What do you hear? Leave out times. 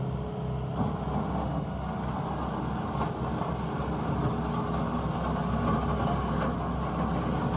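Bobcat A770 skid steer's diesel engine running steadily as the machine drives and works its bucket.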